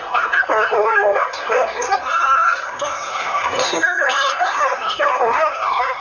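A pack of sled dogs barking, yipping and whining together, many overlapping calls with a few drawn-out whines among them.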